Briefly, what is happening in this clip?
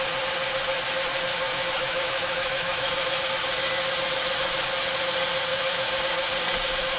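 Small electric motors and pneumatic pumps of a Mould King 19002 brick-built crane truck running with a steady, even whine while the crane boom is pneumatically retracted.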